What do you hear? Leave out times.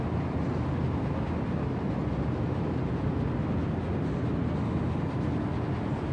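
Sugar grasshopper conveyor running, its vibrating tray, driven by a wooden connecting rod, shaking sugar along with a steady, continuous mechanical rattle.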